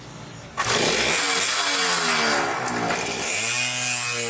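Small moped engine starting: it catches suddenly about a second in, revs up and down in pitch, then holds a steady fast run.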